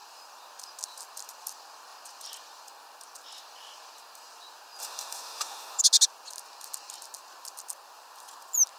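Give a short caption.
Eurasian blue tit pecking at food in a plastic feeder tray: irregular light taps and clicks of its bill.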